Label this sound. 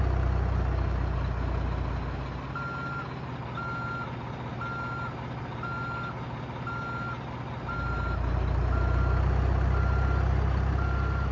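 truck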